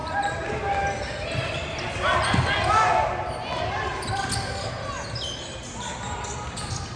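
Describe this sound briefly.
Basketball game in a gymnasium: many voices of crowd and players overlapping, with a basketball bouncing on the hardwood court, all echoing in the large hall. Louder calls rise out of the chatter a few times.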